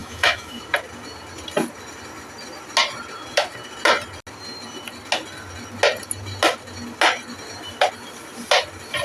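Kitchen knife cutting down through a soft steamed dhokla, its blade clicking against the plastic plate beneath with each cut: about fourteen short, sharp clicks, unevenly spaced, roughly one every half second to a second.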